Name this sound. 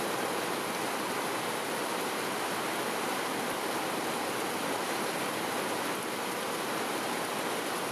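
rain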